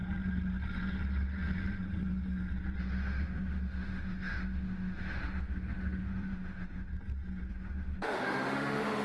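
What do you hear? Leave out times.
Toyota Hilux 3.0 turbo diesel engine working the truck over rock ledges, its revs rising and falling again and again as it crawls.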